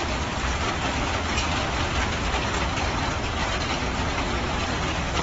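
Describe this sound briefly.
A cat eating wet food from a small dish: faint scattered chewing and licking ticks over a steady, even hiss.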